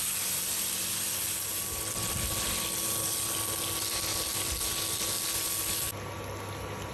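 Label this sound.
frying pan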